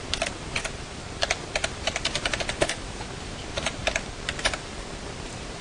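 Computer keyboard being typed on: a quick, irregular run of faint key clicks that stops about four and a half seconds in.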